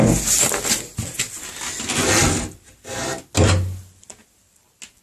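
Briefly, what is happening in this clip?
Top lid of a washing machine being slid back and lifted off.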